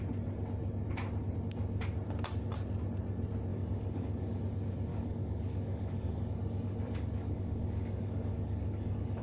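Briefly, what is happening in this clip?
Steady low machine hum, with scattered light clicks and taps.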